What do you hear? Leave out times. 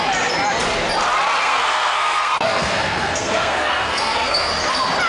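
Live sound of a basketball game in a crowded gym, echoing: crowd voices and shouts, with a ball bouncing on the court and sneakers squeaking, broken by a few abrupt edits between clips.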